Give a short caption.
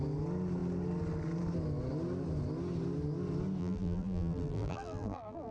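Yamaha RX-1 snowmobile's four-stroke engine running under throttle on the trail, its pitch wavering up and down with the throttle.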